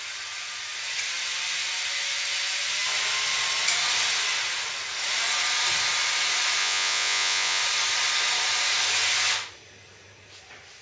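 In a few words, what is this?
power drill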